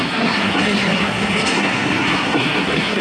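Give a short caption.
Pakistan Railways passenger coaches rolling past at low speed.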